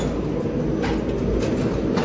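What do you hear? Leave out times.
Lavash dough-sheeting machine running.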